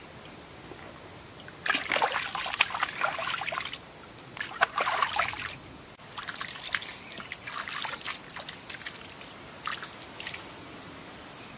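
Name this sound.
water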